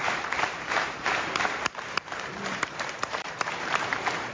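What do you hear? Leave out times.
Concert audience applauding, a dense sustained clapping with a few sharper, louder single claps standing out.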